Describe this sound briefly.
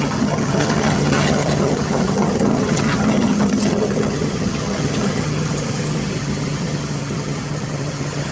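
Diesel engines of hydraulic crawler excavators running under load as they dig rock and dirt, the engine note rising and falling as they work. A few sharp knocks of rock or bucket are heard.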